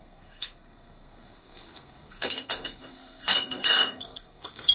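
Two steel milling-machine drawbars (ramrods) clinking against each other and against metal as they are handled and set down. There is a faint tick under a second in, then sharp ringing clinks about two and a half seconds in, a louder cluster around three and a half to four seconds, and one more near the end.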